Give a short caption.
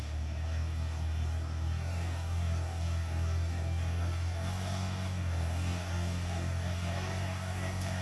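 Jeep engine running at low revs during a rock crawl, the throttle eased up and down so the low drone shifts slightly in pitch.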